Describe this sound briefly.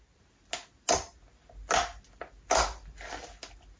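Glossy slime worked by hands, stretched, poked and pressed flat, giving irregular wet squishes and sharp pops.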